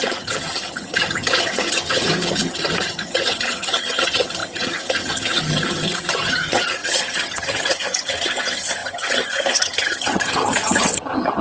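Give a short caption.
Soaked rice seed and water being worked in a plastic basin: a dense, fine crackle and trickle of wet grains and water.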